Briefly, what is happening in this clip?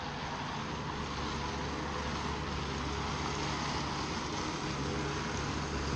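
A vehicle engine runs steadily with a constant hum and wind and road noise, heard from on board the moving vehicle.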